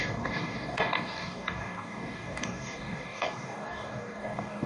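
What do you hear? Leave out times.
Scattered sharp clicks and taps of a screwdriver and hands on the plastic base of a blender as its screws are taken out.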